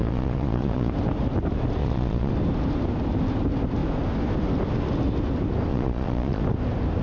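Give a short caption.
Steady tyre and wind noise of a car driving at highway speed, an even rushing sound with a low hum and no distinct events.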